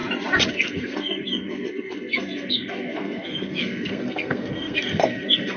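A brood of young desi chicks peeping: many short, high chirps scattered throughout over a steady low background noise.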